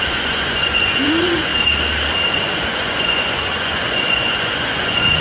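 Steady, high-pitched drone of forest insects, with a brighter tone pulsing roughly once a second.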